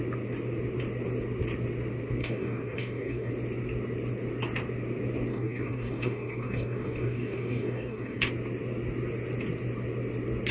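Cat batting and pouncing on a small toy mouse on a wooden TV stand: scattered light taps and knocks from paws and toy on the surface, over a steady low hum. Short, high-pitched chirp-like sounds come and go throughout.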